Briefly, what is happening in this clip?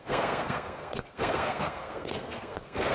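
Aerial fireworks display: shells bursting in quick succession, a dense, unbroken run of bangs with crackling between them.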